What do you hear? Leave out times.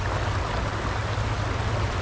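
Shallow creek water rushing steadily over rocks.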